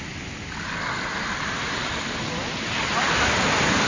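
Small waves breaking and washing up the sand, a steady surf noise that swells louder about three seconds in.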